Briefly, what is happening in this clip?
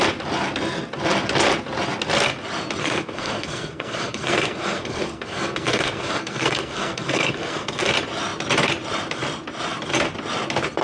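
Hacksaw blade cutting through a steel plate clamped in a vise, lubricated with cutting fluid.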